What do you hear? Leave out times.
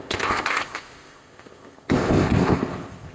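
Aerial fireworks going off in quick succession: sharp bangs, each trailing off with crackle.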